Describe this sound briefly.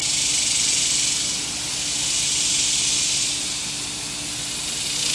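Outdoor insect chorus, cicada-like.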